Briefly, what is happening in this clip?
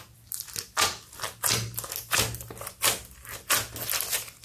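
A large lump of slime mixed with foam beads being kneaded, squeezed and pulled apart by hand, giving a busy run of sticky crackles, pops and squelches.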